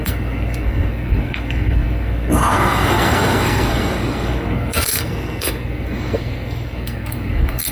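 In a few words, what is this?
lock cylinder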